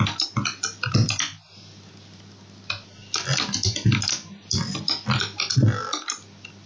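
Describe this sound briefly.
Razer Huntsman Mini 60% keyboard with optical switches being typed on in fast gaming key presses: quick runs of sharp clicks broken by short pauses. A faint steady low hum runs underneath.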